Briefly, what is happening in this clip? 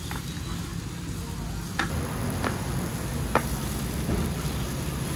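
Coconut batter sizzling in the hot cups of a clay kanom krok pan over a low steady hum.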